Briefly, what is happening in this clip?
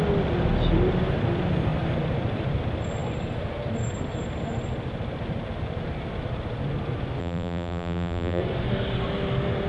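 Road traffic heard while stopped in a city lane: a steady rumble of engines.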